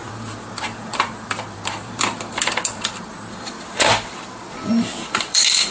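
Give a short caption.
Scattered light clicks and taps of plastic and metal as hands work the casing of a partly disassembled Sony HVR-S270E camcorder.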